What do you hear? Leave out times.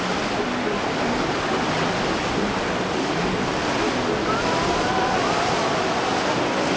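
A 2016 MasterCraft NXT wake boat running at speed through choppy inlet water: a steady rush of spray and wake that grows slightly louder as it passes.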